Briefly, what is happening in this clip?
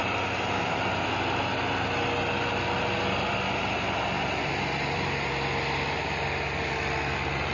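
Diesel tractor engines working hard, pulling a heavily loaded sugarcane trolley through a field.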